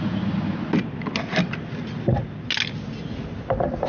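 A plastic wheel liner being cut and handled: a run of sharp clicks, snips and scrapes, with a dull thump a little past two seconds in.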